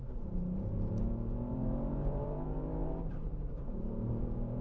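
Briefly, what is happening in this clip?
Ford Fiesta ST MK8's turbocharged 1.5-litre three-cylinder engine, heard from inside the cabin, pulling hard under full throttle.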